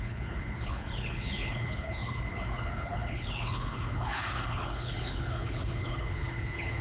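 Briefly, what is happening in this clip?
Small birds chirping in quick, repeated short calls, faint over a low steady hum.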